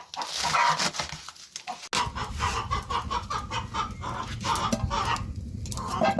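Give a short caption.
Hens clucking, with a knife chopping green onions on a wooden cutting board.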